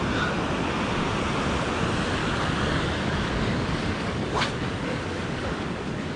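Surf washing against a rocky shoreline, with wind buffeting the microphone as a steady low rumble. A single brief sharp click about four seconds in.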